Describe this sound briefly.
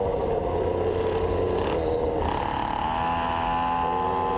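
Small two-stroke engine of a gas stand-up scooter running while riding, its pitch rising and falling as the throttle is opened and eased off.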